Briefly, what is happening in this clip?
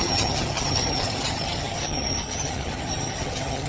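Single-cylinder diesel engine of a two-wheel power tiller running steadily, with a low, rapid, even pulsing.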